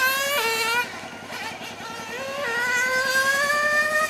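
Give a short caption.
O.S. 12TG nitro engine in a 1/10 RC touring car running at high revs with a high-pitched whine. The pitch climbs as it accelerates and falls off sharply when the throttle is cut, several times over.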